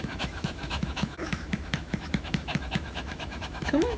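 A small long-haired dog panting, a quick, even run of faint breaths.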